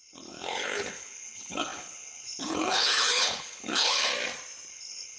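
Wild hog grunting and squealing in about five harsh, rasping bursts roughly a second apart, with a faint steady high whine underneath.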